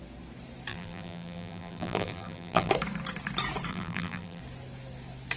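Table knife clicking and scraping against a serving platter as cake edges are trimmed: a few scattered clicks, a sharp click about halfway through followed by a second or so of scraping, and one more click near the end.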